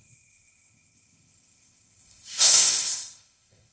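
Corn kernels poured from a cup into a popcorn machine's metal kettle: a rushing, grainy hiss lasting about a second, starting about two and a half seconds in.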